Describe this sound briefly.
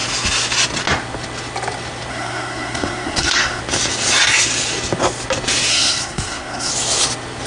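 Sheet of slightly thick coloured drawing paper rustling and swishing in short strokes as hands fold it and run fingers along the creases.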